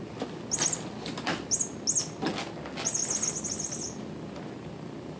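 Kittens scuffling about in a wire cage: a few light knocks, then a scratchy rustle lasting about a second.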